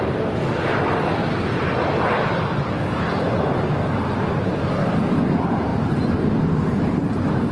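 Jet engines of a Gulfstream business jet running with a loud, steady roar as the jet rolls along the runway.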